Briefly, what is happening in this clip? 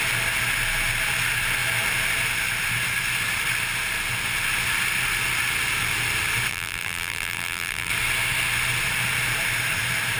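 On-board sound of a motorcycle at road speed.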